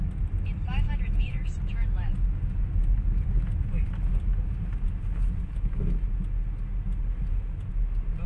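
Steady low rumble of a car's engine and tyres heard inside the cabin as it drives slowly. A brief voice is heard about half a second in, and there is a single sharp click near the end.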